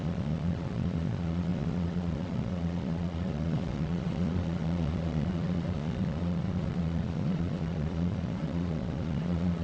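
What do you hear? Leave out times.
Steady low drone of a ship's engines and deck machinery, unchanging throughout, with a faint steady hum above it.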